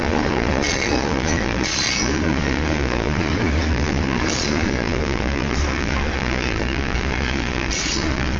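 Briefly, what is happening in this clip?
Freight train's railroad tank cars rolling past: a steady rumble of steel wheels on rail, with frequent irregular clacks and knocks as the wheels cross rail joints and a light wheel squeal in places.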